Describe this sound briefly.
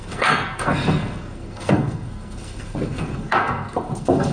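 Audi A3 front driveshaft being worked out of the wheel hub by hand: irregular metal knocks and clunks as the CV joint and shaft bang against the hub and suspension parts.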